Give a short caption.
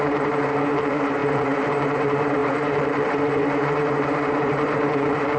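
Octocopter's eight rotors buzzing steadily in flight: a dense hum of several steady tones.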